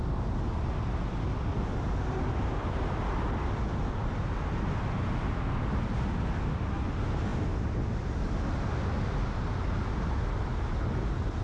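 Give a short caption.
Steady road noise from a car driving along a city street: low tyre rumble with wind blowing on the microphone.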